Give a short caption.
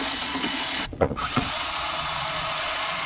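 Power screwdriver driving screws into a plastic engine cowling. There are a few clicks.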